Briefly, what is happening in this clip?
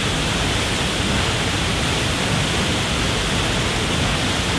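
Waterfall pouring steadily: a constant, unchanging rush of falling water.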